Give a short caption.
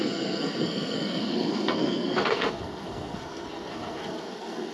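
A kitchen knife cutting through potatoes onto a wooden cutting board, about a dozen separate strokes, some longer and rasping.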